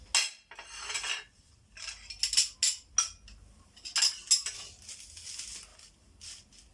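Dishes and metal spoons clinking and clattering as they are gathered and set down on a plate, in a string of short knocks spread over several seconds.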